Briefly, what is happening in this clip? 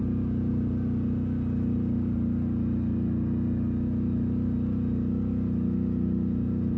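CFMOTO CForce 1000 ATV's V-twin engine through an Akrapovič exhaust, running loud under throttle.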